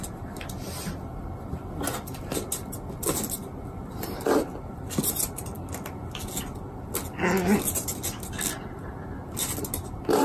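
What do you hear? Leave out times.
Scattered short taps and scuffs of a hand patting a vinyl floor mat and a Shiba Inu puppy's paws scrabbling on it in play.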